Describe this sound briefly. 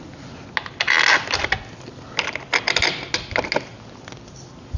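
Small metal clicks, scrapes and rubbing in scattered clusters as two long chrome bolts are handled and fitted to mount a motorcycle's engine lighting panel.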